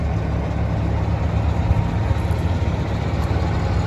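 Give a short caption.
Caterpillar C15 inline-six diesel in a Peterbilt 379 idling steadily when warm.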